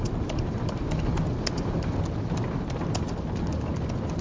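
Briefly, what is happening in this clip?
Typing on a low-profile Apple Magic Keyboard: a quick, irregular stream of soft key clicks with a few louder taps, over a steady low background hiss.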